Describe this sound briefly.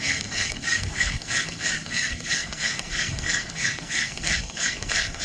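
Ultralight spinning reel being cranked on a retrieve.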